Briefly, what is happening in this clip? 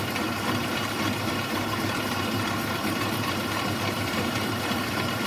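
Metal lathe running steadily while turning a steel buffer housing. Its sound grows louder.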